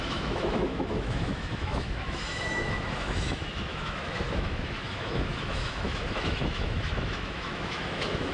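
Passenger train coach running over jointed track and points, wheels clattering with a steady rumble. A brief high squeal about two and a half seconds in.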